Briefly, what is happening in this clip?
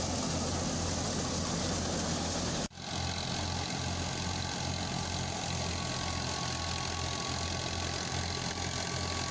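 Tractor engine running steadily under load, belt-driving a wheat thresher: an even low beat from the engine with a steady high whine over the whirr of the machinery.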